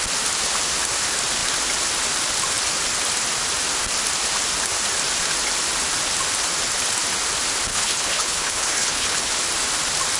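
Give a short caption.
Steady rain falling, an even hiss with no thunder and no change throughout.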